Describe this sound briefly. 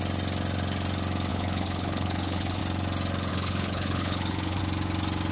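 Engine of a motorized outrigger fishing boat (bangka) running steadily under way.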